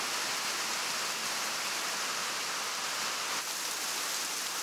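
Heavy rain falling steadily on forest leaves, a loud, even hiss of rain with a brief dip about three and a half seconds in.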